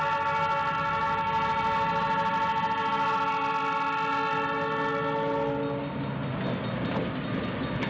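Diesel locomotive air horn of a Québec-Charlevoix train held in one long chord of several notes, cutting off about five and a half seconds in. The train's wheels then rumble and clatter over the rails as the locomotives and boxcars pass.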